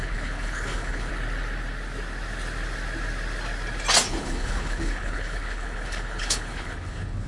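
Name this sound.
train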